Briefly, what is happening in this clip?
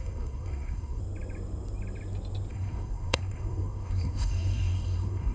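Flooded-forest ambience.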